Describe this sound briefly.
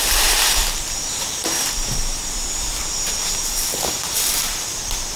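Woodland ambience with insects trilling steadily at a high pitch, over footsteps and scattered knocks and thuds as a person handles a long wooden pole.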